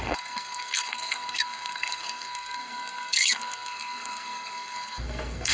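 Hand screwdriver working the captive base-plate screws of a G4 iMac: a few short, high squeaks and clicks, the loudest about three and a half seconds in, over a faint steady tone.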